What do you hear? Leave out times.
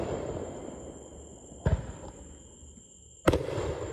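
Aerial fireworks bursting.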